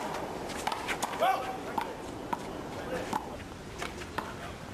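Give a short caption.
A rubber handball smacked by open hands and off a concrete wall and court during a fast one-wall rally: repeated sharp slaps and knocks at uneven intervals, with players' voices and shouts alongside.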